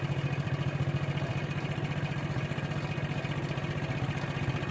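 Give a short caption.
A small engine idling steadily, with a fast even pulse that does not change.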